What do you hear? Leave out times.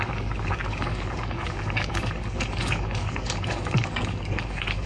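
Broth with pork and vegetables simmering in a large pot, bubbling and crackling steadily, with a silicone spoon stirring through it now and then.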